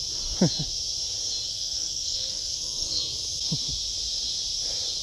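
Steady, high-pitched chorus of insects shrilling without a break. Two brief low falling swishes come about a second in and near four seconds.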